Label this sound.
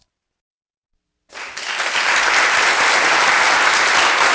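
audience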